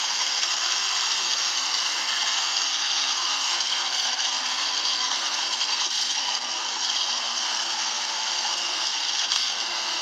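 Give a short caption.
Engine and drivetrain noise inside a single-deck bus on the move: a steady, rough running noise with a faint high whine that rises and falls.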